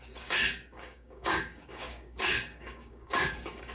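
Hydraulic engine hoist being hand-pumped to lift an engine: a short, sharp noise on each stroke of the pump handle, about one a second, four in all.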